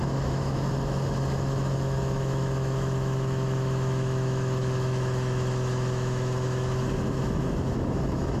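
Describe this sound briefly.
An aerobatic plane's piston engine and propeller run steadily under heavy wind rush.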